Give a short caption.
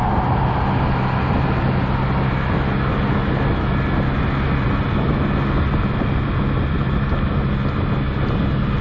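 A 2007 Honda Ruckus's 49cc four-stroke single-cylinder scooter engine rising in pitch as it accelerates and holding there.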